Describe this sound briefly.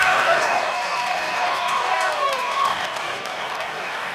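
Arena crowd applauding and cheering after a big move, the noise slowly dying down, with a few single voices holding long shouts above it.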